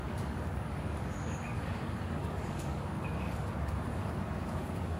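Steady outdoor ambience: an even low rumble with a few faint short chirps.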